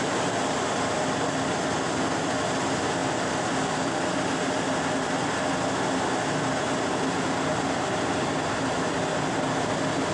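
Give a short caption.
Leblond model NI heavy-duty engine lathe running with its spindle and chuck turning at about 182 RPM: a steady drive and gearing noise, quiet for a machine of its size.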